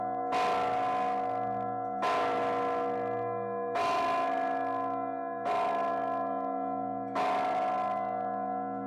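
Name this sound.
church bell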